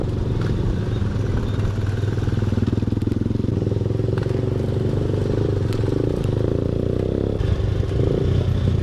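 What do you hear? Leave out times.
Sport motorcycle's engine running as the bike is ridden through the streets, heard from the rider's own machine.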